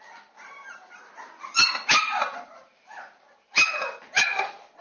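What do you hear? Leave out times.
Puppy barking in short, high-pitched yaps, mostly in pairs, several times over, with whining between them.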